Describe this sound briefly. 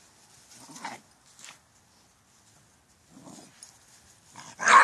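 Shiba Inu dogs giving a few short barks, three in all.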